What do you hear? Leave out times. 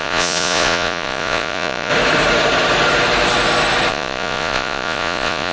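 Xinfei instant boiling-water dispenser running, a steady hissing rumble from its heater and pump.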